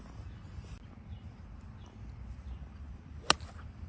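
A single sharp click of a golf iron striking the ball on a tee shot, about three and a half seconds in, over a steady low background rumble.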